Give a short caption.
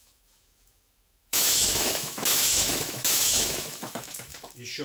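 5.45 mm AK-205 short-barrelled rifle firing 7N6 rounds through a BRT gas-relief muzzle can: a string of loud shots, each ringing on in the enclosed room.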